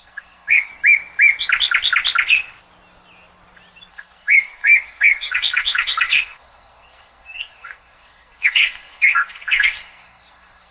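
A small songbird singing. It gives two phrases, each a few evenly spaced notes followed by a quick run of notes, then a shorter, choppier phrase near the end.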